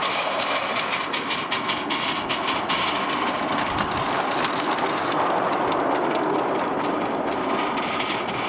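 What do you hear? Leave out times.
Miniature 7¼-inch gauge American-style live-steam locomotive running along its track: a continuous rush of noise with rapid clicks from the wheels over the rails.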